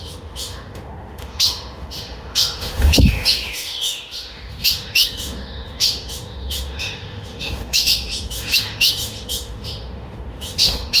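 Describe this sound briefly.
Female ultramarine grosbeak (azulão) giving short, sharp chip calls over and over at irregular intervals, sometimes two or three in quick succession. A few dull low thumps come through.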